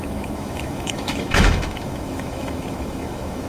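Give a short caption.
Cat lapping milk from an enamel bowl: faint, quick ticks of the tongue.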